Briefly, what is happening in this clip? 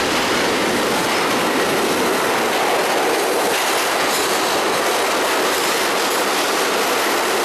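Budd-built R32 subway train pulling into the station from the tunnel and running along the platform.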